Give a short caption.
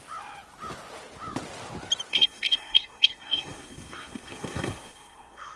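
Bald eagles calling.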